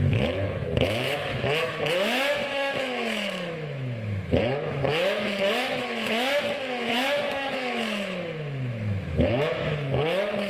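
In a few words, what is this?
car exhaust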